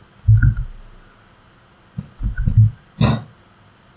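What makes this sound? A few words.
throat clearing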